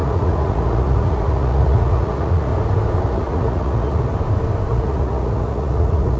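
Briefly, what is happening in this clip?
Steady low rumble of a car sitting with its engine idling at an intersection, heard from inside, with cross traffic passing in front.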